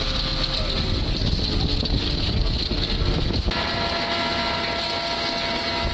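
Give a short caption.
Site sound from a concrete-pouring demonstration, played back over room loudspeakers: a concrete mixer truck running, with crew voices and machinery tones.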